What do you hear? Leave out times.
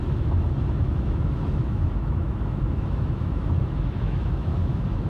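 Steady road and tyre rumble with engine noise, heard inside the cabin of a car driving at highway speed.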